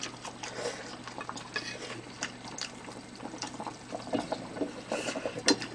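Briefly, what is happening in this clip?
Stainless steel pot of pork simmering on the burner, the liquid bubbling, with scattered clinks and knocks of metal tongs and the pot lid.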